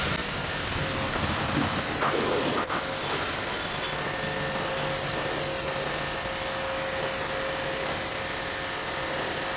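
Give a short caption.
Eurofine electric high-pressure washer running, its motor-driven pump humming steadily under the hiss of the water jet rinsing foam off a car's rear panel.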